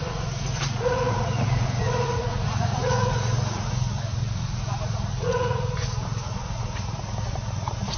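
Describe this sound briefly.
Macaque crying: a long series of short, high, evenly pitched cries, some in quick runs and some spaced apart.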